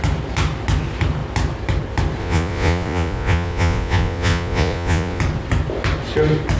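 Steady rhythmic tapping, about three light strikes a second, of a fist on a hand laid over a person's lower back: percussion over the kidney area as a visceral massage treatment.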